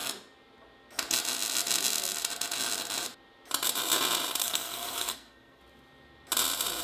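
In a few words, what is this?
welder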